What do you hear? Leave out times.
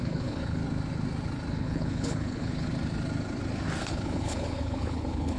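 A car engine idling steadily as a low, even hum, with a few faint clicks.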